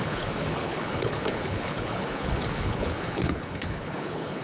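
Steady rush of a whitewater mountain creek, with a few light clicks and knocks from handling a fly rod in a roof-mounted rod carrier, the sharpest about three and a half seconds in.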